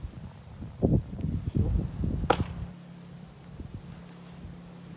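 Rustling of body and clothing movement, then a single sharp slap about two and a half seconds in: a fist striking into the open palm as the hands close for a martial-arts salute.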